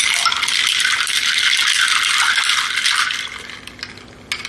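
A spoon stirring coffee in a glass, clinking and rattling fast against the glass for about three seconds before it stops.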